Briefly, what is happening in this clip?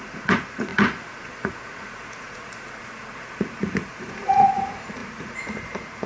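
Screwdriver driving screws into the plastic housing of an electric drill: small clicks and scrapes.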